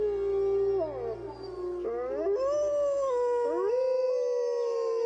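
Wolves howling: a long howl that dips in pitch, joined by other howls rising in pitch about two and three and a half seconds in, cutting off abruptly near the end.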